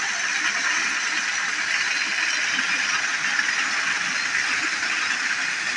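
Battery-powered toy train engine's small motor running steadily as it pulls a short train of trucks along plastic track, with a light rattle of the wagons' wheels.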